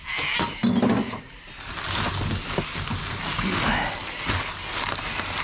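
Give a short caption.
Rummaging through rubbish in a dumpster: plastic bags rustling, with repeated knocks and clinks of bottles and cans being moved.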